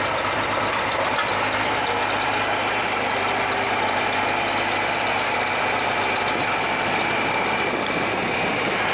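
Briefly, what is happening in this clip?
John Deere 4010 tractor's 4.9 L six-cylinder engine running steadily at idle.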